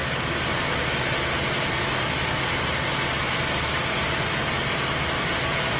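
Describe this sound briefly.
Large sawmill log bandsaw running, its blade cutting through a big trembesi log, over a steady low machine hum.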